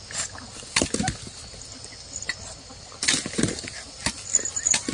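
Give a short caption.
Machete chopping cassava, hacking the tubers off their woody stems: single sharp chops at irregular intervals.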